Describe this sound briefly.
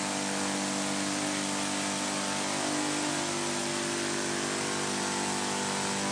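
Saito FG-20 four-stroke gasoline engine of a hybrid multirotor running at flight power, with the whir of its propellers; the engine note holds steady but shifts a little up and down in pitch as the craft flies.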